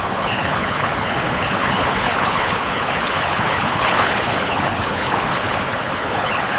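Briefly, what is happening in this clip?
Surf washing on a shore.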